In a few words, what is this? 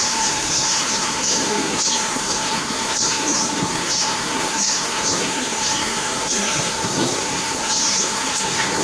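bird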